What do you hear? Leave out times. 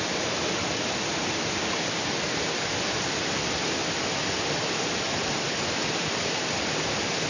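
Steady rain falling on trees and grass, an even hiss that holds at one level throughout.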